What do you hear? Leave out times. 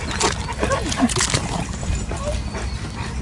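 Dogs meeting.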